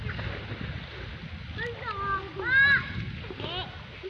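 Shallow river water running over stones, with a person's voice calling out a few times in short rising-and-falling calls, the loudest about three seconds in.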